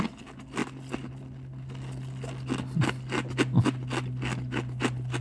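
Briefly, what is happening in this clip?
Fortune cookies being bitten and crunched in two people's mouths.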